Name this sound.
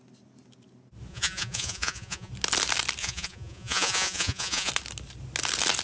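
slime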